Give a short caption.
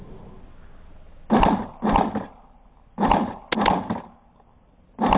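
Airsoft guns firing.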